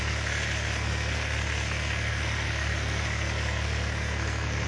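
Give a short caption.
An engine running steadily at one constant speed with a deep hum, over the hiss of water spraying from impact sprinklers.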